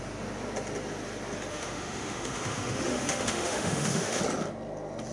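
Model A4 Pacific locomotive running on the layout's track, its electric motor humming and its wheels clicking over rail joints and pointwork, loudest as it passes close by about three to four seconds in.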